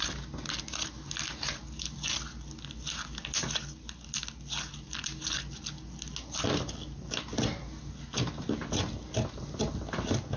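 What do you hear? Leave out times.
Glossy grey-blue slime being squeezed, folded and pressed flat by hand on a wooden table, giving off a stream of irregular sticky clicks and pops as it squishes and pulls off the fingers.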